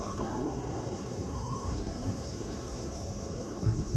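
Distant voices of spectators calling out in short, scattered shouts over a steady high outdoor hiss.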